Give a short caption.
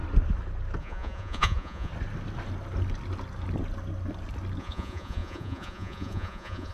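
Boat motor running at idle with a steady low rumble as the boat moves slowly away from the dock.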